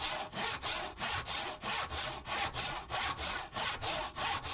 Wood saw cutting wood